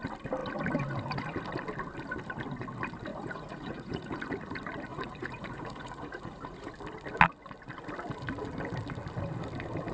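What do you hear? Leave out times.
A scuba diver's breathing through a regulator, heard underwater.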